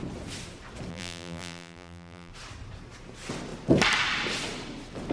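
Wooden practice swords (bokken) in paired practice: soft movement sounds at first, then one sharp, loud crack about three and a half seconds in that rings on briefly in the hall.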